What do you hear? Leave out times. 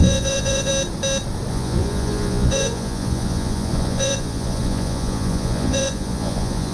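Patient monitor beeping with each heartbeat.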